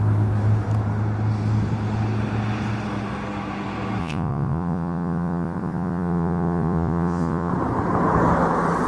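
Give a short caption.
Diesel engines of German fire engines running as they approach and drive past on the street, mixed with passing traffic.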